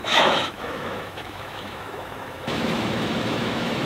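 Open-water ambience with a short, loud rush of noise about half a second in. Near the middle the background steps up suddenly to a steady, louder hiss of water.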